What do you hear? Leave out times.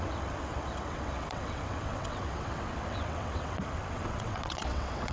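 Steady low background noise broken by sharp clicks.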